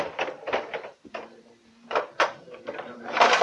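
Plastic Bruder toy dump truck being handled: scattered clicks and knocks of hard plastic, with a longer rattle near the end as its tipper bed is lifted by hand.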